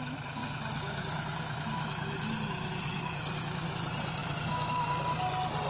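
Farm tractor's diesel engine running steadily while driving a rotavator that tills the soil, with a thin high tone rising above it briefly about four and a half seconds in.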